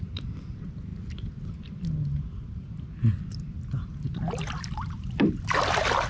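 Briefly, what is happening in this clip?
Water sloshing and splashing as a woven bamboo fishing basket is handled and dipped in shallow floodwater, with a few sudden louder splashes.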